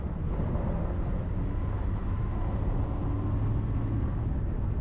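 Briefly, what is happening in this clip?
Car driving on an unsealed dirt road: a steady low rumble of tyres and engine, with the engine pitch shifting a couple of times.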